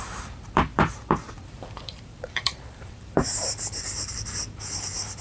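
Chalk writing on a chalkboard: a few light taps of the chalk against the board, then faint, high-pitched scratching of chalk strokes from about three seconds in.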